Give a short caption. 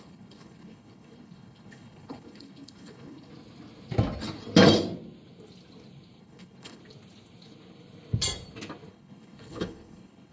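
Dishes and cutlery clinking and clattering against each other and the stainless steel sink as they are washed by hand.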